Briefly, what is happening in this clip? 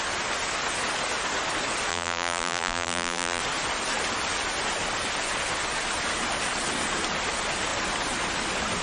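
Steady, even rushing hiss like heavy rain, with no rhythm or tune: a soothing noise track for a colicky baby.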